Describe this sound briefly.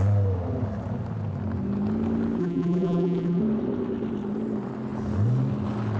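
Dodge Viper GTS's 8.0-litre V10 revved in a series of short throttle blips while the car moves off slowly, the pitch rising and falling again and again.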